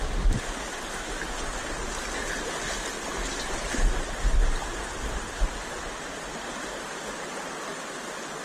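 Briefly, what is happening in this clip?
Fast river current rushing over a shallow rocky riffle.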